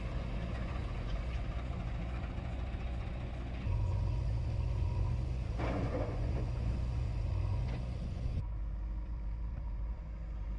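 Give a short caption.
JCB 3DX backhoe loader's diesel engine running steadily as it digs soil and tips it into a tractor trolley. A few brief rushes of falling soil and clatter rise over the engine.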